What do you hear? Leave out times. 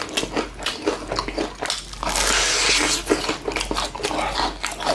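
Close-miked crunching and chewing of crispy fried chicken.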